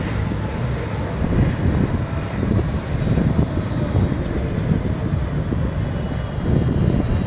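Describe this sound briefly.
Mil Mi-35 military helicopter shutting down: the whine of its twin turbine engines slides steadily down in pitch as they spool down and the rotor slows, and the overall noise fades gradually.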